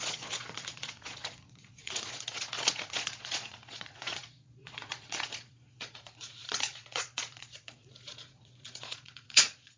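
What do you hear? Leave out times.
Gift-wrapping paper crinkling and rustling as it is handled and folded, in irregular bursts with short pauses and a few sharper crackles.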